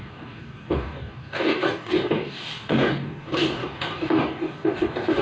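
Kitchen utensils clattering off-camera: a run of about ten knocks and clinks, the loudest about two and a half seconds in, as a spoon and container are handled to fetch salt.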